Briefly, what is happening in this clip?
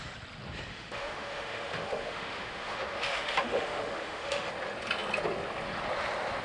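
Wind buffeting the microphone over water sloshing and splashing against the side of a small boat at sea, with a few light knocks.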